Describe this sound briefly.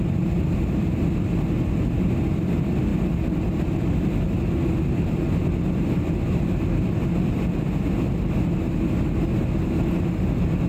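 Airliner cabin noise in flight: a steady, even rumble of engines and rushing air, heaviest in the low range.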